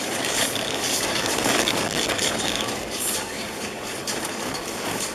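Skoda Yeti 1.8 DSG driving over packed snow and ice, heard from inside the cabin: a steady haze of tyre and road noise with the engine underneath, swelling slightly about one and a half seconds in.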